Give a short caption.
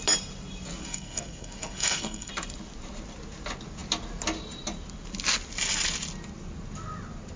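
Brass refrigerant fittings and metal tools at an air conditioner outdoor unit's service valve clinking and clicking, in scattered sharp knocks.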